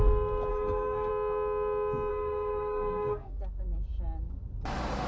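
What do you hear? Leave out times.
A car collision: a loud crash impact.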